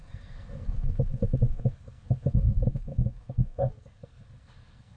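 A run of low thumps, bumps and rumbling, mostly between about one and four seconds in, from a handheld camera being moved and knocked about, then quieter.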